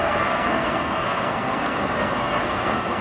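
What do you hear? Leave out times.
Tsukuba Express commuter train running at speed, heard from inside the carriage: a steady rush and rumble of wheels on rail, with a faint steady whine over it.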